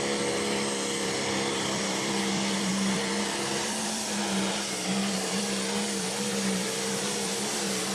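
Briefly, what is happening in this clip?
Pro Stock pulling tractor's turbocharged diesel engine at full throttle through a pull.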